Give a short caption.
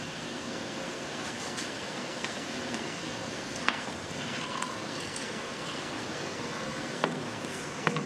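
A plastic pitcher of tea being handled.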